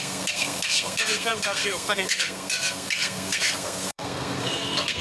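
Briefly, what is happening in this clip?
Repeated clinks and scrapes of a metal ladle against a metal kadai over the sizzle of frying.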